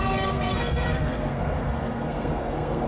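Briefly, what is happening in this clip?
Steady rumble of a railway station.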